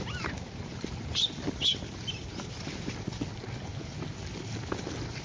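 Rhesus macaques calling: two short, high-pitched shrieks half a second apart, about one and a half seconds in, with a few fainter rising chirps.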